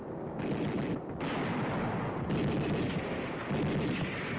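Battle din of gunfire and explosions, dense and continuous, with no break between shots.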